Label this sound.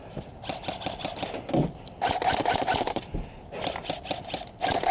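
airsoft gun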